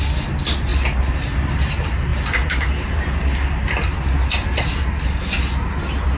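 A steady low hum with several light clicks and rustles scattered through it, like small objects being handled.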